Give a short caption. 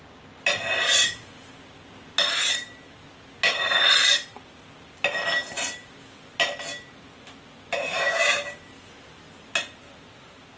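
Metal spatula scraping across the bottom of an electric wok in repeated strokes, spreading a little cooking oil. Each stroke starts with a sharp clack of metal on metal; about eight strokes.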